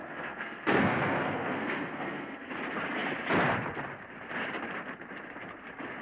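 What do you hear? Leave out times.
Heavy gunfire: many shots in quick succession, overlapping and echoing.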